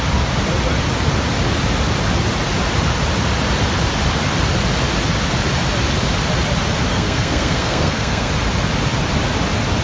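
Niagara's Horseshoe Falls, close to the brink: a huge volume of water pouring over the edge into the gorge, heard as a loud, steady, unbroken rush.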